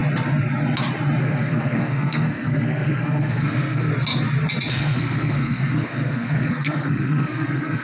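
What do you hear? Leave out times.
Stir-frying in a stainless-steel wok.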